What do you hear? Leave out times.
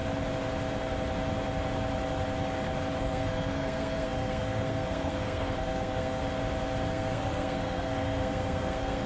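Multirotor drone's electric motors and propellers whirring steadily, a constant whine of several fixed pitches over a rushing hiss.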